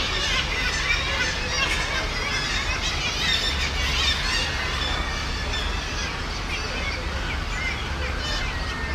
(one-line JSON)
{"title": "St Nicholas Cliff, Scarborough, UK - kittiwakes at the grand hotel ...", "date": "2019-07-25 10:12:00", "description": "kittiwakes at the grand hotel ... SASS ... bird calls ... herring gull ... background noise ... voices ... footfall ... traffic ... boats leaving the harbour ... air conditioning units ... almost a month since the last visit ... the ledges etc are very cramped now ... the young are almost as big as the adults ... many are enthusiastic wing flappers exercising their wings ...", "latitude": "54.28", "longitude": "-0.40", "altitude": "36", "timezone": "Europe/London"}